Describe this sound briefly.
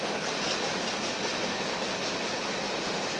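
Freight train of covered hopper cars rolling past on the rails: a steady, continuous noise of wheels on track.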